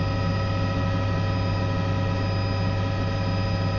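Steady cabin noise of a police surveillance aircraft in flight: a low hum with several steady whining tones above it, unchanging throughout.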